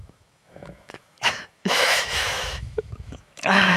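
A man's heavy sigh into a close microphone: a short breath about one and a half seconds in, then a sudden loud breath out that trails off, and another breath with a slight groan near the end.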